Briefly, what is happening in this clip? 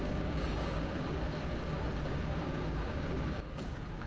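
Sanyo coin-operated washing machine filling with water: a steady rush of water into the drum.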